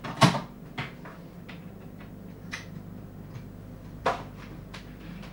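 A few faint, scattered clicks and taps from hands working the Amiga 600's external floppy drive as a disk is loaded.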